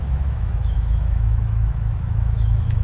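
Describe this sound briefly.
Steady high insect drone over a constant low rumble, with a few faint short chirps.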